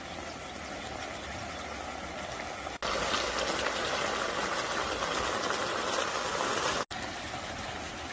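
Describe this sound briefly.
Red-sauced meat and vegetables simmering and sizzling in a frying pan on a portable gas burner: a steady, crackly bubbling.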